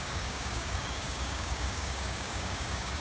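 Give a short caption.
Many fountain jets spraying and falling back into the basin: a steady rush of splashing water.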